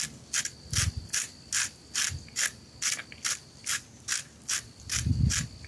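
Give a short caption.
Hand salt grinder being twisted, crushing coarse pink Himalayan salt crystals.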